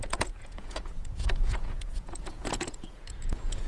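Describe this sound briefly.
Small metal mounting hardware clicking and clinking against a wooden post as it is handled and fitted by hand: many short, irregular clicks over a steady low rumble.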